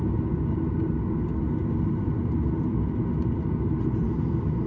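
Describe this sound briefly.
Cabin noise of a Boeing 737-900 taxiing, heard inside the cabin: its CFM56-7B turbofans at taxi power give a steady rumble with a faint hum of steady tones.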